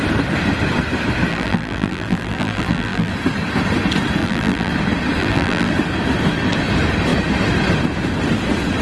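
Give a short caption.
Freight train cars rolling past at speed: a steady rumble of steel wheels on rail, with a running clickety-clack as the gondola cars' wheels go by.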